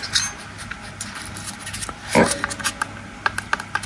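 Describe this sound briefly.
AA batteries snapped one by one into a plastic battery compartment against its spring contacts, a series of sharp clicks and taps of hard plastic being handled. The toy itself gives no sound: it still isn't working.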